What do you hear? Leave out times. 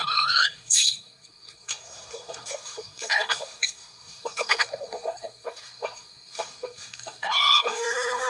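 Baby monkeys calling: a string of short, high-pitched cries, each rising and falling.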